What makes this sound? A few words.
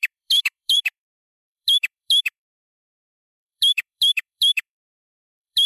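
songbird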